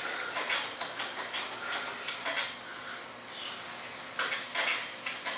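Cloth rubbing mold-release wax into the surface of a resin mold by hand: a continuous scratchy swishing of the strokes, with a few sharper clicks about four seconds in.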